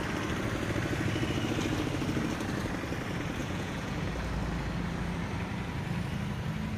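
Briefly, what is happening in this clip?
A motor vehicle engine running steadily under outdoor background noise, with indistinct voices.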